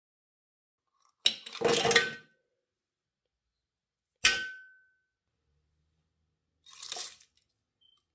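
Kitchen dishes and utensils handled: a brief clatter, then a single sharp clink that rings briefly, then a softer knock about two seconds later.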